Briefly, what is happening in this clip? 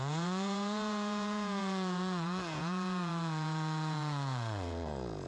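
A power saw cutting wood.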